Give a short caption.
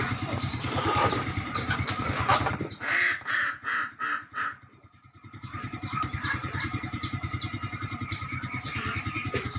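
Small birds chirping over and over, over a low steady hum. A few loud bursts of clatter and rustling come from an old metal amplifier case being handled.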